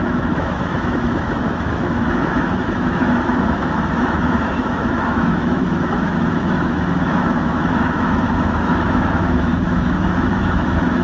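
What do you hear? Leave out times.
Steady rumbling background noise with a low hum and no distinct events.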